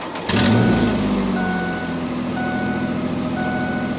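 A 2004 Ford Explorer's 4.0 V6 engine starts about half a second in, flares briefly, then settles into a steady idle. The vehicle's warning chime beeps about once a second throughout.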